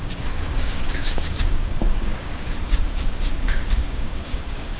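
Paintbrush bristles stroking acrylic paint onto paper: soft brushing rasps in several short runs, over a steady low rumble.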